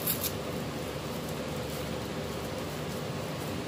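A brief rustle a fraction of a second in, then steady low background hiss.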